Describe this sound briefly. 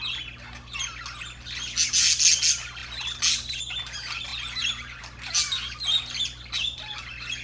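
Pet budgerigars warbling and chattering without a break.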